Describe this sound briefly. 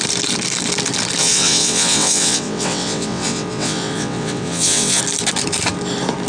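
Foil Pokémon card booster pack wrapper being crinkled and torn open, in several separate bouts of crackling.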